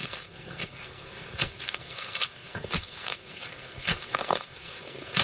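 A hand digging tool striking into soil and roots around a small shrub being dug up: several sharp strokes, roughly a second apart.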